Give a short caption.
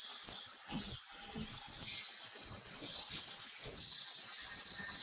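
Angle grinder's cut-off disc cutting through a steel tube.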